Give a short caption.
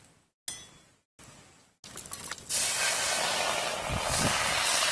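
Metal spatula scraping and clinking against a steel wok while greens are stir-fried, in short bursts of clicks and knocks.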